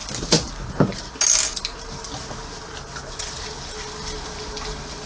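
Glass bottle of sparkling mineral water handled with a few clinks and knocks, and a short hiss about a second in. Then the water is poured into a plastic cup, with a faint fizz.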